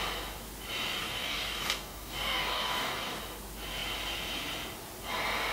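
A woman's slow, deep breathing while she holds a standing yoga pose: about five soft breaths in and out, each lasting roughly a second, with one small click a little past one and a half seconds in.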